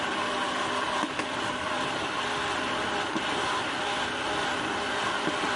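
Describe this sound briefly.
Small engine of a rail trolley running as it travels along the track.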